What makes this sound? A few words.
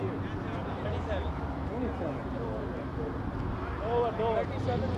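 siren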